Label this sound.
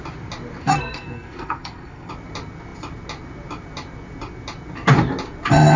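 tram bell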